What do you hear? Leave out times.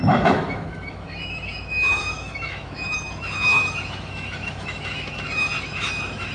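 Passenger coaches of a DRB1m diesel train rolling slowly past, wheels squealing steadily against the rails.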